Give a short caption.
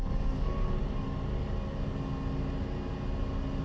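Cat 316E hydraulic excavator's diesel engine and hydraulic pump running steadily while the machine digs, heard from inside the closed cab: a low rumble with a steady whine over it and a few faint knocks.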